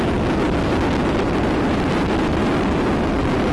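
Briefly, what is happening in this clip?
Motorcycle riding at motorway speed, heard from a camera mounted on the bike: loud, steady wind rush on the microphone with the engine and tyre noise beneath.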